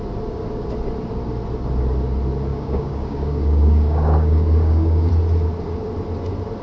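Class 317/7 electric multiple unit with a steady electrical hum and a low rumble that swells briefly about two seconds in and again, louder, from about four to six seconds.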